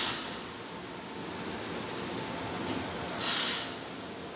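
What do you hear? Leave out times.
Subway train standing at an underground platform with its doors open: a steady din from the train and the station crowd.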